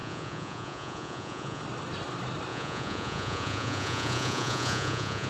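A motor vehicle engine running with a steady low hum, growing louder from about four seconds in.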